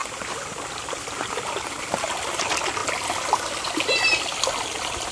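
Shallow rocky creek trickling and babbling over small rapids, growing a little louder past halfway through. A brief high chirp sounds about three-quarters of the way in.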